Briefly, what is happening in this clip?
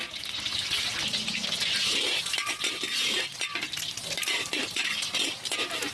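An egg frying in hot oil in a wok, sizzling steadily, with several sharp clinks and scrapes of a metal wok spatula against the pan.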